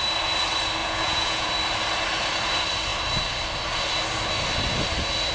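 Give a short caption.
Jet engines of a Boeing 747-400 running with a steady whine.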